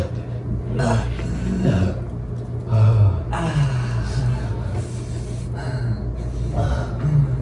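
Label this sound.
gasping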